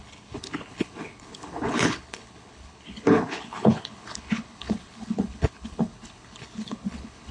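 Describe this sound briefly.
Gloved hands packing sticky-rice stuffing tightly into a deboned whole chicken: soft, irregular wet squishing and pressing sounds, with a few sharper knocks.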